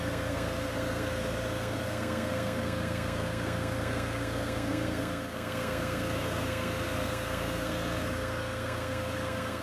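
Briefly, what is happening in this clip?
Electric wood lathe running with a steady motor hum while a hand-held lathe knife cuts the spinning wooden spindle. The cutting hiss rises and falls over several passes.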